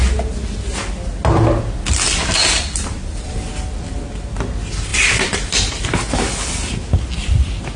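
A plastic security camera is set down on a table with a sharp knock about one and a half seconds in, followed by paper rustling as a small user-guide booklet is picked up and its pages opened, with a sharp click in the middle.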